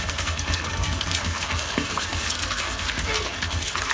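Bathtub faucet running, a steady stream of water pouring into the tub with a low rumble underneath.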